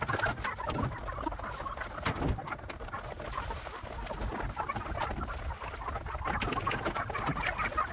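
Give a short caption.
A group of young meat turkeys calling with scattered clucks and chirps.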